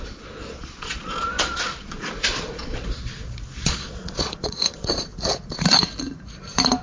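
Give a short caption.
Clinks and knocks of small glass and metal items being picked up, handled and set down on a counter.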